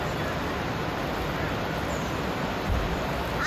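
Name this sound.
bird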